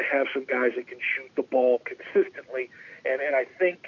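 Speech: a person talking steadily, with a thin, phone-like sound that has nothing above the upper midrange.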